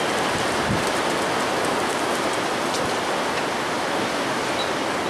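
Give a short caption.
Strong wind, gusting at 50–60 mph, rushing through bare trees as a steady noisy roar.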